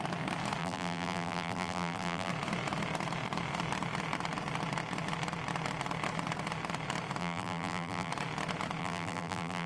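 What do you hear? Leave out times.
Junior dragster single-cylinder engines idling.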